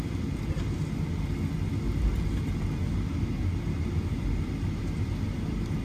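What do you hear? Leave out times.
Cabin noise of a jet airliner taxiing after landing.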